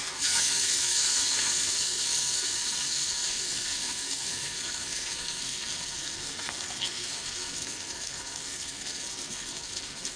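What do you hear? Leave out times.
Seasoned chicken laid into hot oil in an Instant Pot: a short clack.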